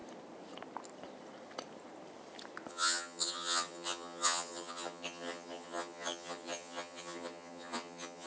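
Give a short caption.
Close-miked eating: crisp bites crunching through fried food and chewing, with sharp crackly crunches throughout.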